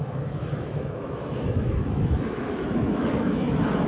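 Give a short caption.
Twin-turboprop airliner on final approach, growing louder as it nears and passes low overhead, with a deep, steady propeller drone.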